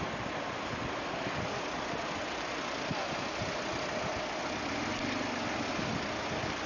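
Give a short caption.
Steady street traffic noise, with a city bus engine idling close by.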